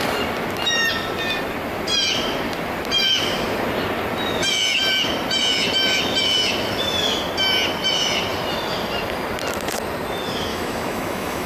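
Outdoor birdsong: a bird repeating short, high-pitched phrases, busiest in the middle, over faint background noise. A few sharp clicks come about ten seconds in.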